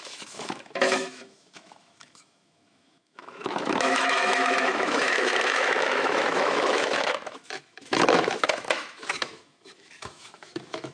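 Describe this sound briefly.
A cardboard box of 10-in-1 dishwashing tablets being torn open and handled, with crackles and clicks.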